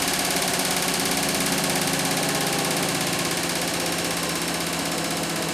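Beko WTK104121W washing machine spinning its drum at speed: a steady motor whine and hum with no tumbling pauses.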